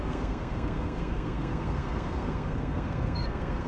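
Steady road and engine noise heard inside a car's cabin as it drives along an asphalt road at about 53 km/h. A brief faint high beep sounds about three and a half seconds in.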